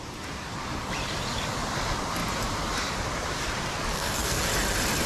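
Steady wind rumble on the microphone over breaking surf, growing a little louder and hissier near the end.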